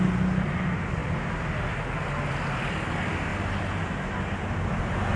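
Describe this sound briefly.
Steady street traffic noise of passing motorbikes and cars.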